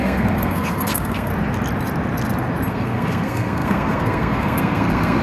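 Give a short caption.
Small Yorkshire terriers playing, with a few short yips and whimpers scattered through, over a steady background rush.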